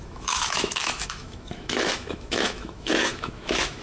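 A large dog mouthing and nibbling at a man's ear: a run of wet, crunching chewing noises, roughly two a second.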